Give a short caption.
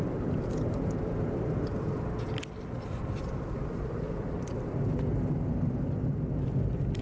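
Inside the cabin of a moving small car.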